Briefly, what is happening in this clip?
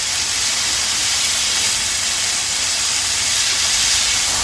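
Julienned burdock root and carrot sizzling steadily as they are stir-fried and tossed in a frying pan.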